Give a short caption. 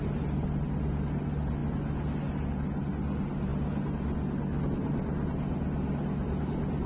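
Steady low drone of a river vessel's engine heard from its own deck, with an even rush of water and wind noise.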